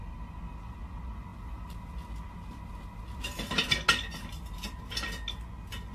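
Metal cooking pots and lids clattering on a brick stove: a dense run of clinks and knocks about three seconds in, followed by a few lighter scattered clinks. A faint steady high tone runs underneath.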